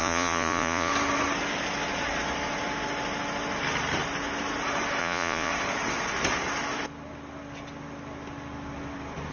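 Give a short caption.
Concrete mixing pump machinery running with a steady drone and a constant hum.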